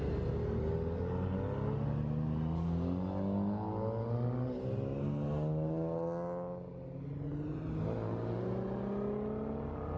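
Car engines revving and accelerating. The pitch climbs for several seconds, drops sharply about six and a half seconds in, then climbs again near the end.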